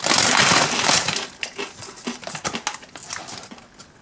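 A foil-lined potato crisp bag crinkling as a hand rummages in it and picks out crisps. The crinkling is busiest for the first couple of seconds, then trails off into a few faint crackles.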